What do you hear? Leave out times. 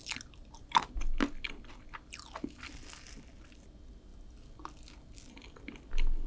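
Close-miked eating of soft fresh-cream cake: wet chewing and lip smacks with irregular sharp clicks.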